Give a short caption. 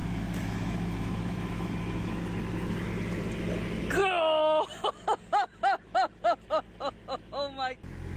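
A vehicle engine running steadily at a low pitch.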